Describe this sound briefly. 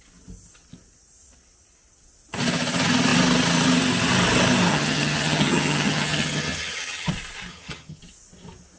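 Handheld electric power tool working a wooden board in two runs.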